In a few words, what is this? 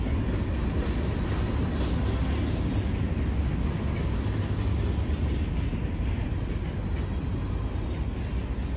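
freight train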